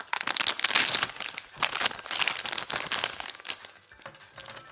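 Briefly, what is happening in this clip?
Plastic packaging crinkling and rustling as a coiled power cord is unwrapped from its bag by hand.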